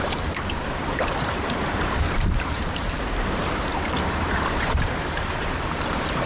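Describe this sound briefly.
Sea kayak under way: a steady rush of water along the hull as the paddle dips.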